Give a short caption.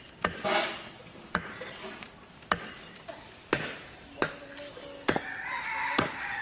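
A heavy cleaver chopping raw mutton on a wooden log chopping block.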